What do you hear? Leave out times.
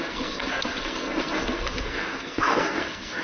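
Mountain bike riding over a rough trail, the bike rattling and knocking, with wind rumbling on the microphone.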